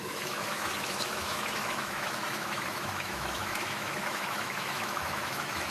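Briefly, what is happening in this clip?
Pork ribs braising at a boil in a pot of brown, sauce-thick liquid.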